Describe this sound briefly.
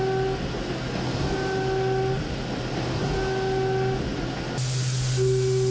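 A 5/8-inch end mill roughing 6061 aluminum on a Mori Seiki horizontal machining center under flood coolant.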